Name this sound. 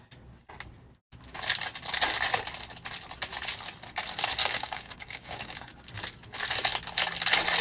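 card pack wrapper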